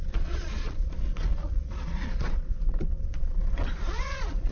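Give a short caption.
Inside a passenger train carriage: a steady low rumble and hum, with scattered small clicks and knocks.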